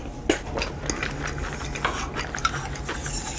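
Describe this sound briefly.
A person chewing a mouthful of Japanese curry with rice close to the microphone, with a few soft wet mouth clicks spread through the chewing.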